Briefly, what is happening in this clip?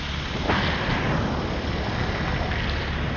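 Steady low engine drone and road noise from an open vehicle being ridden along, with wind on the microphone.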